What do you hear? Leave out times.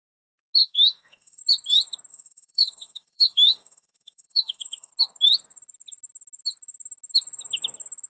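American goldfinch calling.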